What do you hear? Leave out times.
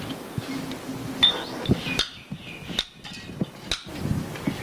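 Outdoor background with scattered short bird chirps and a few light knocks or taps.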